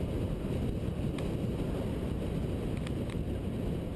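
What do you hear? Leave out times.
A car driving along a town street, heard from a camera on its bonnet: a steady low rumble of wind buffeting the microphone, mixed with road and engine noise.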